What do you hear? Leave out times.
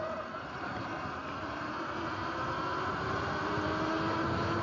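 Sur-Ron electric dirt bike pulling away and accelerating.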